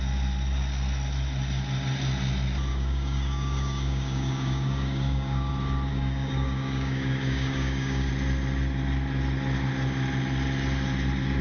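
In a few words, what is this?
road roller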